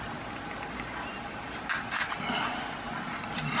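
Steel paperclip wire being bent by hand: two light clicks about a quarter of a second apart, followed by faint handling sounds and another small click near the end.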